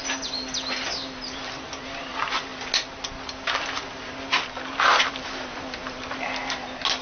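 Sharp metallic clicks from the suppressed 9mm AR carbine being handled: one about three seconds in and a quick run of clicks near the end. Faint bird chirps early on and a low steady hum sit underneath.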